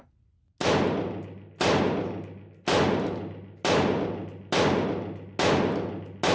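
Seven rifle shots from an AR-15-style rifle fitted with a Lantac Dragon three-chamber muzzle brake, fired at a steady pace of about one a second. Each sharp report is followed by a long ringing echo that fades out before the next shot.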